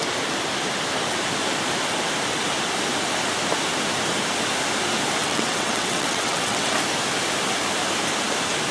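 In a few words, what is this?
water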